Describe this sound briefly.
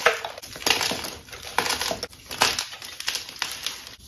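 Soft chalk blocks crushed and crumbled in bare hands: a dense, irregular run of crunches and crumbles.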